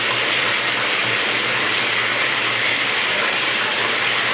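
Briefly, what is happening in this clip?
Bathtub tap running, water pouring steadily into the filled tub, with a steady low hum beneath it.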